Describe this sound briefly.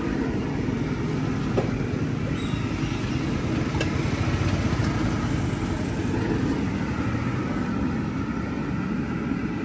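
Steady low rumble of road traffic and street noise, with a few short clinks of a steel ladle against the steel pan.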